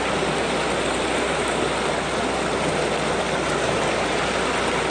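Stream water rushing steadily over rocks.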